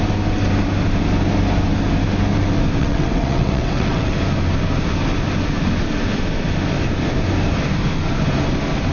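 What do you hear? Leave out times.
UAZ off-road vehicle's engine running under load, with rumble and rattle from a rough mountain track, heard from inside the cab.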